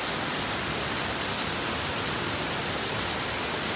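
Very heavy rain pouring down in a steady, dense hiss.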